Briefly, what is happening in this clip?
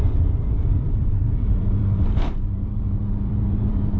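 Steady hum of a running vehicle, its pitch drifting slowly up and down.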